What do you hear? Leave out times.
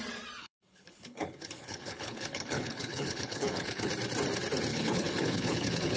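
Sewing machine stitching a seam through green tego cloth.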